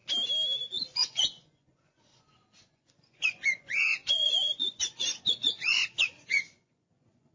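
Oriental magpie-robin (kacer) singing in two loud bursts of quick, sweeping whistled notes, each with a held high whistle. The first burst is at the start and the second runs from about three to six and a half seconds in.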